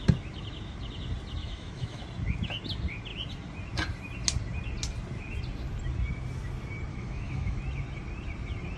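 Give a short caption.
Outdoor ambience: a steady low background rumble with small birds chirping in short rapid trills now and then. A few sharp clicks stand out.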